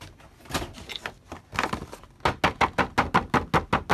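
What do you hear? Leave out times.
Cardboard-and-plastic doll boxes being handled.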